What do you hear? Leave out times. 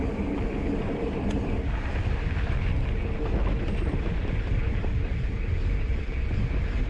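Wind buffeting the microphone over a steady low rumble.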